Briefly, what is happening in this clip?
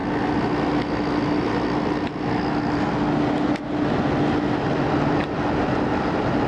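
Polarwind window air conditioner running: a steady rush of air from its fan with a constant hum underneath.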